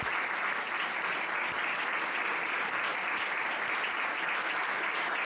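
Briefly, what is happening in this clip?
Audience and panel applauding, a steady round of clapping.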